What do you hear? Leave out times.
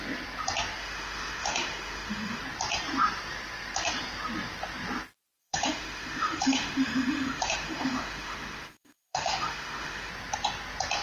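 Computer mouse clicking.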